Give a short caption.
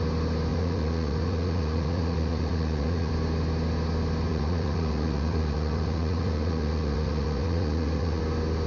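Light training aircraft's piston engine and propeller heard from inside the cockpit: a loud, steady drone while the plane climbs.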